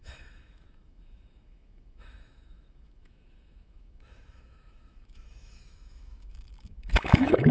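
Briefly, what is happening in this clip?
Water splashing and gurgling as a freediver swims with fins and snorkel, coming in irregular bursts.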